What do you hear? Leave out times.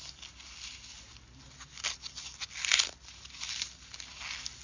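Dry, unsoaked floral foam being squeezed and crushed by hand: irregular crisp crunching and crumbling, broken by scattered sharper cracks where a block gives way, a few much louder than the rest.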